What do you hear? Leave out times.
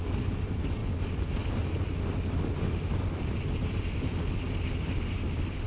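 Honda CBR1100XX Blackbird's inline-four engine running at a steady pitch while the motorcycle is ridden, with some wind noise on the microphone.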